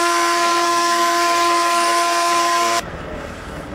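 Triton router spinning at speed with a small round-over bit on the edge of a Tasmanian blackwood slab: a steady whine over hiss. It cuts off abruptly about three seconds in, leaving faint room tone.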